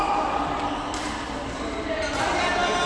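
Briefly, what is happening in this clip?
Badminton rackets hitting a shuttlecock in a rally.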